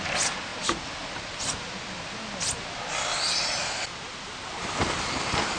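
Broom sweeping a wooden deck: four short swishing strokes in the first three seconds, followed by two longer rustling sweeps.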